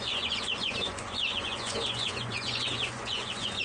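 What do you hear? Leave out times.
A brood of three-week-old chicks peeping nonstop, many short, high, falling peeps overlapping with no pause.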